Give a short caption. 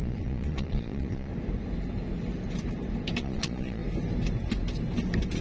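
A car's engine and tyre noise heard from inside the moving car: a steady low rumble with a few light clicks and rattles.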